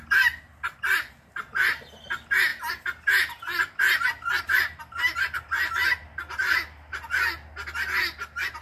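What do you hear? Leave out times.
A flock of domestic guinea fowl giving their harsh alarm squawk.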